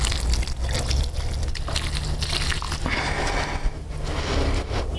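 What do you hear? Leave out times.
Wind buffeting the phone's microphone, a steady low rumble with a rushing hiss over it.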